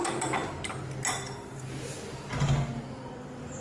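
Metal fork beating eggs in a ceramic bowl, clinking against its side: a quick run of clinks in the first half-second, one sharper clink a little over a second in, then quieter.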